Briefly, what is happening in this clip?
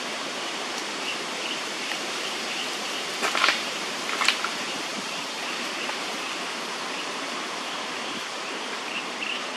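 Steady outdoor forest ambience: an even hiss, with many faint short chirps scattered through it and a few brief clicks.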